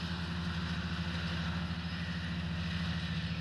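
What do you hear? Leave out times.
Grimme Varitron 270 self-propelled potato harvester at work, its diesel engine running steadily under load as it lifts potatoes.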